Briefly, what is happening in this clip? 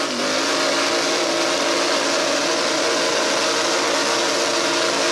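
Mega mud truck doing a burnout: the engine is held at high revs, with repeated brief dips and climbs in pitch, over a steady hiss of spinning tyres.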